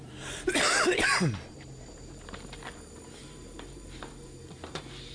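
A man's short, loud cough about half a second in, over faint steady background hum.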